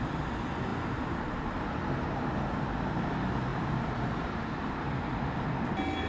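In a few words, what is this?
vehicle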